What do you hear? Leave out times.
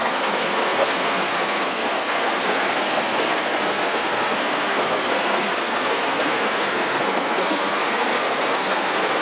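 Shallow river water flowing over a gravel bed.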